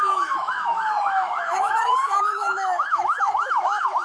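Two emergency-vehicle sirens sounding at once: one in a rapid yelp, several quick rising-and-falling sweeps a second, the other in a slow wail that falls and then climbs again.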